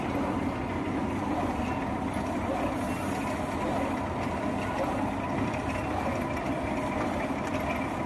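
HQJ-1400B paper roll-to-sheet cutting machine running, a steady, fast mechanical clatter, while it is being brought up to speed.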